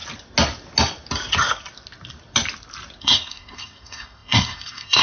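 Kitchen handling sounds as diced chicken thighs are seasoned: scattered sharp clicks and taps with quiet gaps between them, and a louder clink that rings briefly near the end.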